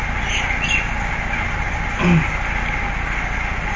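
Steady low electrical hum and hiss of the recording setup, with a brief hummed "mm" from a man about two seconds in.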